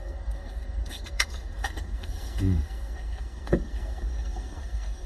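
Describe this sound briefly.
Steady low rumble of a truck's idling engine heard from inside the cab, with scattered light clicks of wooden chopsticks against a stainless steel food container and quiet chewing.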